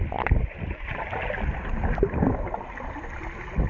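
Swimming-pool water heard with the microphone underwater: a muffled rumbling and gurgling of moving water, with irregular dull thumps from swimmers' movements.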